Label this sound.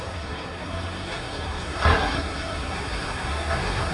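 truck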